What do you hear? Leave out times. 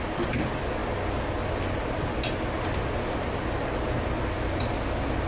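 Scattered clicks and knocks as the parts of an Echo CS-400EVL chainsaw are handled on a workbench, over a steady background hiss.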